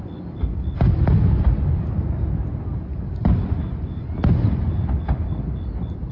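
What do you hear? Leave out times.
Aerial fireworks bursting.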